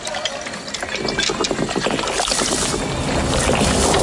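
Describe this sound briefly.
Liquor poured from a bottle into plastic cups, with light clinks of glass.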